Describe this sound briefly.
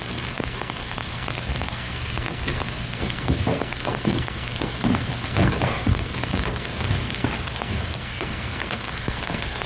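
Steady hiss and crackle of an old kinescope film soundtrack.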